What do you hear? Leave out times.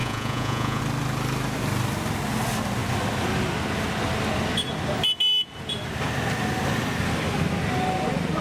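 Busy roadside: people talking over a steady engine hum.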